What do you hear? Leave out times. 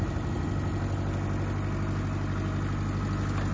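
Farm tractor engine running at a steady speed, heard from the operator's seat just behind the upright exhaust stack.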